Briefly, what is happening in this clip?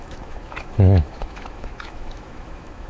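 Close-up mouth sounds of a person chewing a mouthful of pasta, broken by scattered sharp clicks of a metal fork against a ceramic bowl.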